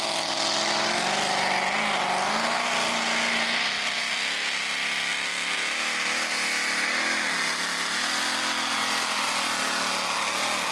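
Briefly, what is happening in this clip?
Supercharged engine of a modified pulling pickup at full throttle, loud and steady with its pitch wavering as it drags a weight-transfer sled.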